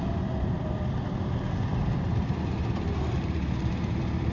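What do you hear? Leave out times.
JCB wheel loader's diesel engine running under working load, its level swelling and easing several times.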